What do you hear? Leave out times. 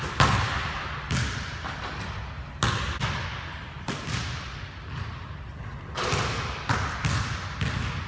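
A basketball repeatedly bouncing and thudding on a hardwood gym floor during shooting practice, with sharp, irregularly spaced impacts echoing in the large hall.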